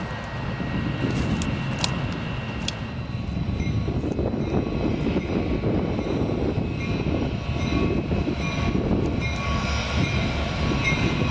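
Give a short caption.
Union Pacific diesel locomotive running light at a crawl.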